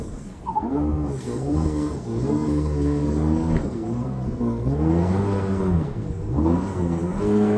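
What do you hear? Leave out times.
Jet ski engine running hard, its pitch dipping and climbing again several times as the throttle is eased and opened.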